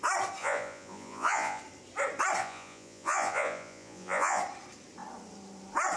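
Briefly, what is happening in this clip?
Small white dog barking aggressively at a person by its fence.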